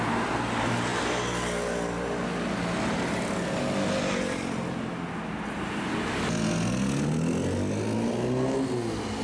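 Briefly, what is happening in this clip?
City traffic: motorcycles, scooters, cars and buses passing, their engine notes rising and falling as they accelerate by. A vehicle's engine note rises steeply late on.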